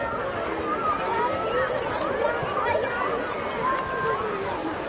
Wedding, Berlin, Germany - Paddling Pool on a hot summer Sunday
Lots of kids and families on a beautiful hot summer Sunday afternoon.
August 2015